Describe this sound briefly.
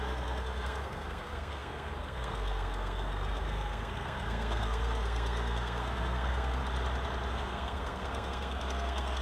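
Diesel engine of a small crawler bulldozer running steadily under load as the dozer pushes a heap of wet soil.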